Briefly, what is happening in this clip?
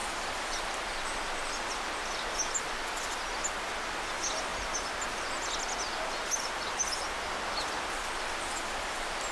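Steady outdoor ambience, an even hiss like wind in trees, with faint scattered high chirps of small birds throughout.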